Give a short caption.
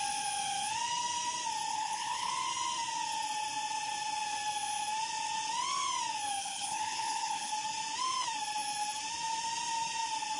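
High-pitched whine of the small electric motors on the radio-controlled craft carrying the camera.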